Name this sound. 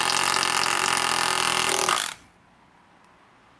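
power nailer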